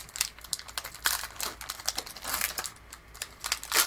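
Wrapper of a 2021 Topps Series 1 baseball card pack crinkling and crackling in the hands as the pack is opened, in irregular rustles with small clicks from the cards.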